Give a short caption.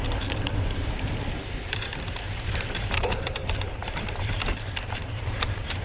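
Wind rumbling on the microphone, with many sharp clicks and rattles scattered through it.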